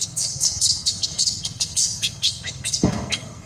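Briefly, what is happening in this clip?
Baby macaque giving high-pitched, squeaky cries in quick repeated bursts, the crying of an upset infant.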